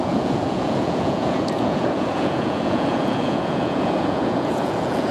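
Ocean surf breaking and washing up a beach: a steady, full rush of water that holds evenly throughout.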